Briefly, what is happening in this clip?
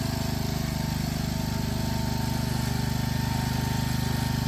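Small single-cylinder-class garden tractor engine running steadily as the tractor churns through deep mud.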